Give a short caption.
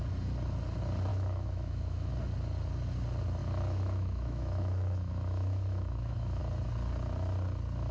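Can-Am side-by-side UTV's engine running steadily and loud as it drives along a snowy trail, heard from inside the open cab as a continuous low drone.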